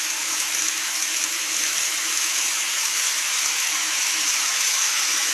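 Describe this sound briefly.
Model electric train running on plastic track across a model truss bridge.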